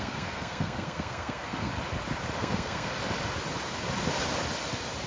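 Small sea waves breaking and washing up a sandy shore, with wind buffeting the microphone. The surf's hiss swells about three and a half seconds in as a wave breaks and runs up the sand.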